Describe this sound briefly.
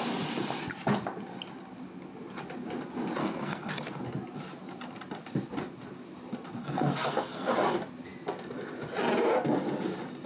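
Hands handling packaging: rustling and scraping of cardboard and a foam sheet, with irregular knocks and taps as a boxed model is moved on a table.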